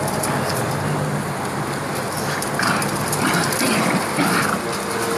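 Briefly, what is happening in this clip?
Small dogs play-fighting.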